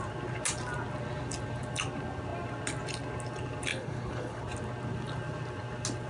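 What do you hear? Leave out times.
Close-miked chewing and mouth sounds of a person eating fried chicken and rice with dinuguan by hand, with many short sharp clicks and smacks scattered through it. A faint steady low hum runs underneath.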